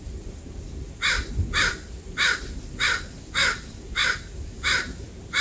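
American crow cawing eight times in an even series, about one and a half calls a second, starting just over half a second in.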